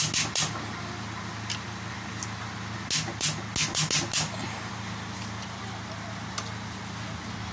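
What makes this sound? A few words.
ratchet wrench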